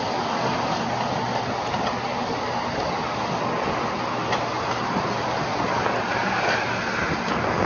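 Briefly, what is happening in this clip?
Demolition excavators' diesel engines running steadily with a low hum, and wind buffeting the microphone.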